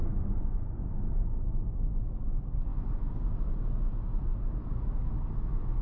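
Steady low road and engine rumble inside a Mahindra XUV300's cabin while it drives along a highway.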